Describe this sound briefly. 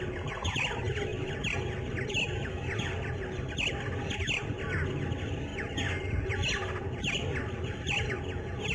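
A bird chirping over and over.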